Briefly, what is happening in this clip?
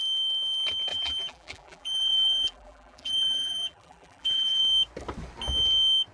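Knocks and clicks of getting into a big-rig cab.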